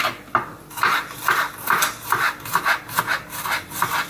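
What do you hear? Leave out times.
Kitchen knife chopping garlic on a wooden cutting board.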